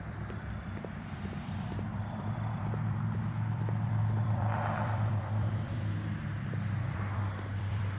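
Road traffic: a steady low engine hum, with a vehicle passing that swells and fades about four and a half seconds in.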